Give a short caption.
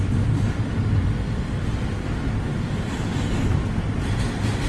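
Inside an R160 Kawasaki subway car as it pulls out of a station and runs into the tunnel: a steady low rumble of wheels and running gear.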